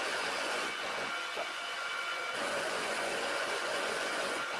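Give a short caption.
Bernardo BF 30 G milling machine's spindle running as an end mill cuts aluminium.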